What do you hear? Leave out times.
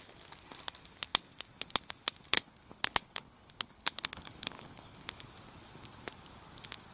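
Wood campfire crackling.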